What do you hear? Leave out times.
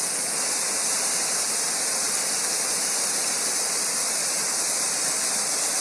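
Small waterfall pouring onto rocks and into a pool.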